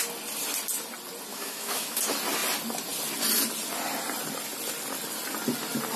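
Steady hiss of a gas-stove burner under an aluminium pan of soy-sauce chicken heating toward the boil. A few sharp knocks sound over it, the loudest about three and a half seconds in.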